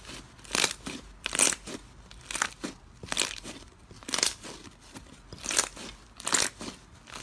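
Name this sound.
slime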